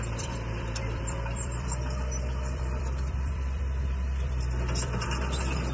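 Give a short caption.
Heavy diesel earthmoving machinery running steadily, with scattered metallic clanks and squeaks over the engine's low hum.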